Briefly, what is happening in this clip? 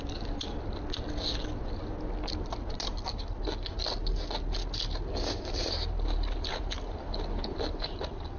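Close-up chewing and biting: a person eating braised pork ribs and green vegetable stalks, with steady crunching and many small mouth clicks.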